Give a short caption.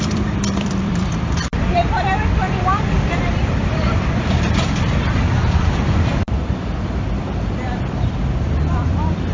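City street ambience: traffic running with a steady low rumble and passers-by talking.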